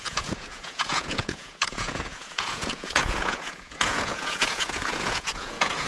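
Footsteps in snow, one step after another in an irregular walking rhythm.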